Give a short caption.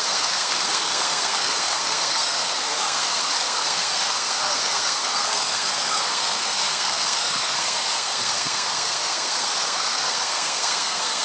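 Steady, even hiss of outdoor background noise.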